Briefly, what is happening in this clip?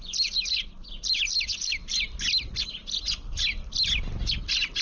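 Small birds at a winter feeder chirping and calling.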